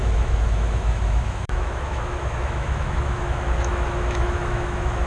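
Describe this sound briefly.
Wind buffeting the microphone outdoors.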